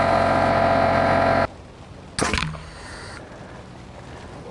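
Air compressor motor running with a steady, many-toned hum for nearly two seconds, then cutting off abruptly. About half a second later comes one sharp blast: the pneumatic potato cannon firing.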